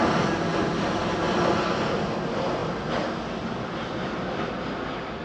Night of blue moon. Quiet night interrupted by the passing airplanes.
Zoom H6